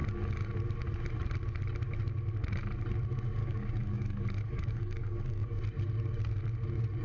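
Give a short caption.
Car engine and road noise heard from inside the cabin while driving on track: a loud, steady low drone held at an even pitch, with no revving.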